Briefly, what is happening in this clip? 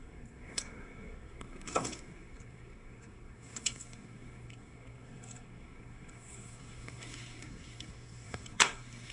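Small clicks and crackles of hands working a Porsche Cayenne key fob and CR2032 coin-cell batteries.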